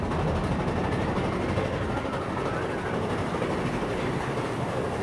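Mine-train roller coaster cars running along the track: a loud, steady rolling noise.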